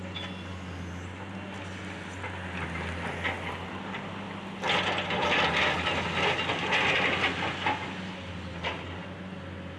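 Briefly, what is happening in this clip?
Caterpillar excavator's diesel engine running steadily while its bucket works at a brick chimney, with several stretches of scraping, cracking and clattering as brick and debris break away and fall.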